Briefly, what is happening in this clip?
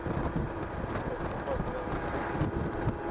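Yamaha DragStar's V-twin engine running steadily at road speed, its note shifting slightly in pitch, under heavy wind buffeting on the microphone.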